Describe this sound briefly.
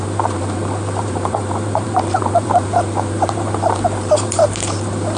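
Rabbit eating from a ceramic bowl.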